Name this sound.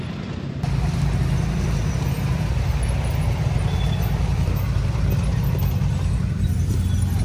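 ATV engine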